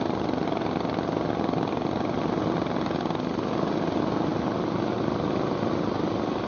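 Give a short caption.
Small fishing-boat engines running with a steady, unbroken drone.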